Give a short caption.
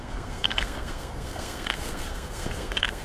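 Wind rumbling on the microphone.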